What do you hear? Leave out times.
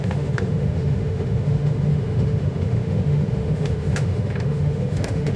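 Water with spaghetti boiling in a frying pan on an induction hob: a steady low rumble with small pops and clicks throughout.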